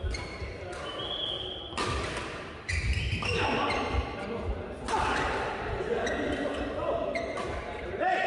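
Badminton rally: several sharp racket strikes on the shuttlecock, about two, five and eight seconds in, with sneakers squeaking on the court floor, echoing in a large hall.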